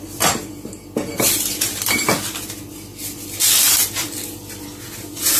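A drinking glass used as a cutter on rolled doughnut dough, scraping against the floured board with a few short knocks and rubs; the loudest comes about three and a half seconds in.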